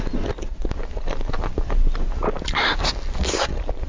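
Close-miked eating: bites into a chocolate-coated cream towel-roll cake, the thin chocolate coating crackling, with chewing and mouth clicks between a few louder crackly bites.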